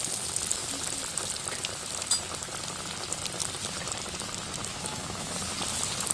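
Breadcrumb-coated chicken cutlets frying in hot oil in a kadai: a steady sizzle with many small crackles and pops.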